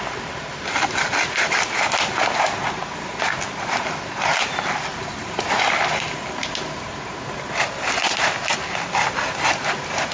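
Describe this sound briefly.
Large knife cutting and prying through the rind and flesh of a ripe jackfruit: irregular sharp cracks and crunches in clusters, with short pauses between strokes.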